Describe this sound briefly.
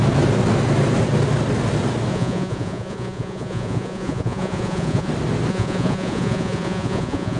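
Navy boat's engine running steadily at cruising speed, with wind buffeting the microphone and water rushing past.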